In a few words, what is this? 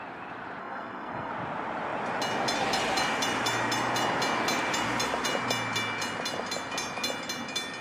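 crossing bell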